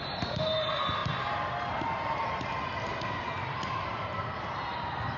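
Volleyball being played in a gym: several sharp thuds of the ball being hit and bouncing, over a steady murmur of spectators' voices.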